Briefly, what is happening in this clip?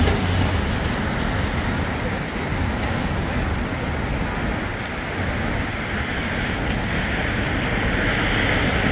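City street ambience: steady road traffic noise with a low rumble, swelling now and then as vehicles pass.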